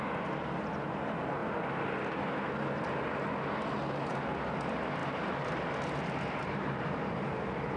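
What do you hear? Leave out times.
Jet airliner engines running with a steady, even noise.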